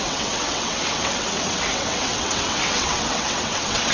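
Mushrooms and onion slices sizzling on a hot grill plate: a steady, even hiss with a few faint tiny pops.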